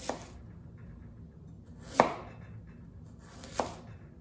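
Chef's knife slicing through a raw beet and knocking onto the cutting board, three cuts about two seconds and then a second and a half apart, the second the loudest.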